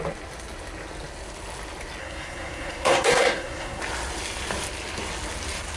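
Vegetables and cornstarch-thickened sauce sizzling in a wok on medium-high heat as the sauce comes to a boil, with a brief loud scrape of a wooden spoon against the pan about three seconds in.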